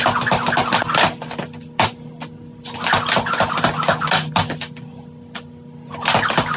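Jump rope skipping on a concrete floor: a fast, even run of sharp ticks as the rope slaps the ground on each turn. It breaks off twice for a pause of a second or so, then starts again near the end.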